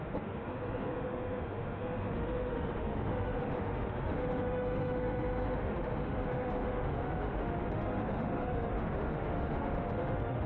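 FPV quadcopter's motors and propellers whining steadily under heavy hiss and wind noise, carried over the analog video link. One tone holds steady while higher tones drift slowly up and down in pitch, and it grows a little louder about four seconds in.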